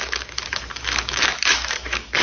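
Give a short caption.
Clear plastic packaging bag crinkling and crackling as hands handle and open it, in irregular sharp bursts of crackle.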